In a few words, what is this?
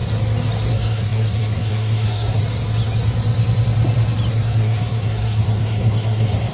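drone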